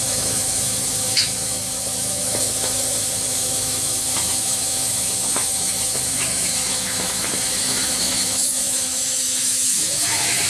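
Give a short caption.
CNC cutting torch burning through steel plate.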